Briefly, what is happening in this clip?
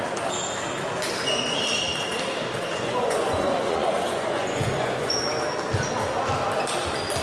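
Table tennis balls clicking off bats and tables, in quick irregular strings of short, high clicks from several tables. Voices murmur and echo in a large hall behind them.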